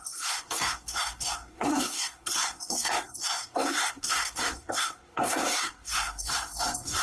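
Wooden spatula stirring vermicelli in a nonstick frying pan: a quick run of scraping strokes, about three a second, as the dry strands are tossed and roasted in a little oil until light brown.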